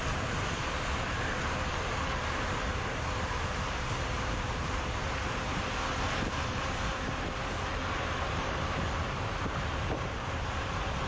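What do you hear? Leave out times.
Mountain bike rolling fast over a dirt trail: a steady rush of wind on the camera microphone over the rumble of the tyres, with a thin steady hum above it.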